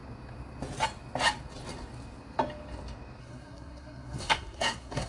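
Spatula scraping and tapping as sticky, sauce-coated dried filefish strips are scooped from a frying pan into a food container: several short scrapes, in a cluster about half a second in, a single one near the middle, and another cluster near the end.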